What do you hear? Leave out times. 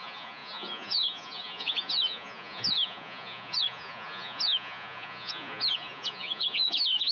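Yellow white-eye (kecial kuning) calling: a string of short, high, downward-slurred chips with several quick chattering runs, over a steady hiss of running water.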